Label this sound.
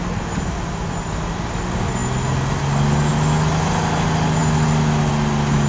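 crane engine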